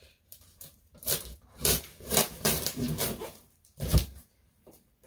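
Packing tape on a cardboard shipping box being slit and torn, with scratchy, irregular rips and cardboard handling, and a single dull thump of the box about four seconds in.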